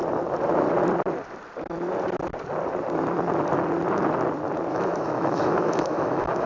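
Steady rushing noise of a bicycle riding through rain on a wet lane, with wind and rain buffeting the bike-mounted camera's microphone. It dips briefly about one and a half seconds in, and there is a sharp click near the end.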